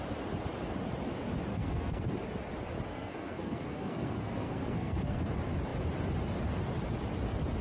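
Mountain river rapids rushing over boulders: a steady roar of white water, with uneven low rumbles of wind on the microphone.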